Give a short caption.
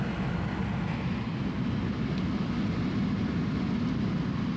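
Car driving at road speed, heard from inside the cabin: a steady rumble of engine and tyres on the road.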